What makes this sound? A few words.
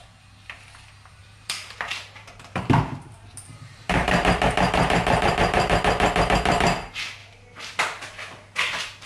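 hand blender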